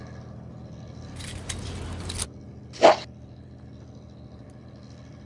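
A tape measure worked across a board on sawhorses: a scraping rustle lasting about a second, then one short, sharp sound about a second and a half later. A steady low hum runs underneath.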